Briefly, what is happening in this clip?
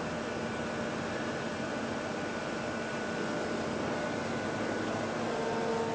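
Union BFT 102 CNC horizontal boring machine running.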